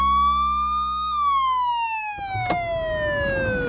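Police car siren in its wail: one slow rise in pitch, then a long falling glide. A low steady hum under it cuts off about two and a half seconds in, and a single sharp click follows.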